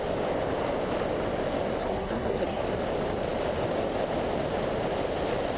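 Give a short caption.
Steady, loud rush of wind over a wing-mounted camera's microphone as a hang glider flies, an even roar with no break or change.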